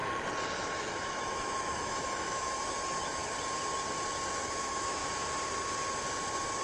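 Handheld torch flame burning with a steady hiss and a thin, steady whistle, heating a cane dart shaft to straighten it.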